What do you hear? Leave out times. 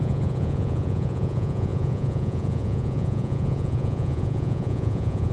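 Helicopter in level cruise flight, heard from inside the cabin: a loud, steady low hum of engine and rotor that does not change throughout.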